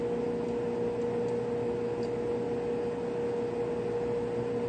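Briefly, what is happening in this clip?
Steady machinery hum of a refrigeration plant room: running equipment and ventilation drone evenly, with a constant mid-pitched tone over a hiss.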